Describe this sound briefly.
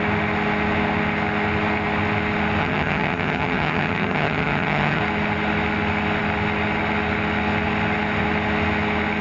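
Gyrocopter engine running steadily in flight, a continuous drone heard from the open pilot's seat.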